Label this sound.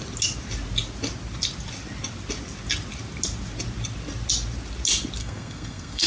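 eating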